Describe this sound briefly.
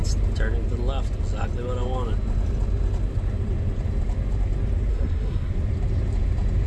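Steady low rumble of a running combine harvester heard from inside its cab, with a steady hum over it.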